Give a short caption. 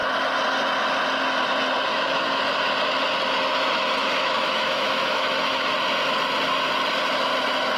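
Electric hydraulic pump of a radio-controlled Liebherr excavator running steadily, a constant mechanical whine whose pitch shifts slightly now and then as the boom and log grapple are worked.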